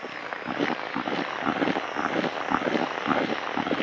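Cordless drill spinning a metal groundbait whisk through dry groundbait in a plastic bucket: a steady motor whine over the gritty rustle and scrape of the dry crumb mix being stirred.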